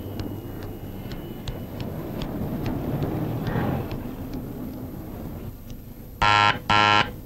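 Electric doorbell buzzer rung twice: two short, loud buzzes about half a second apart, near the end. Before them there is a low street rumble.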